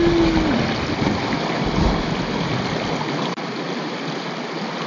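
Shallow creek water rushing and splashing over rocks and riffles, a steady hiss, with a low rumble on the microphone for the first three seconds or so.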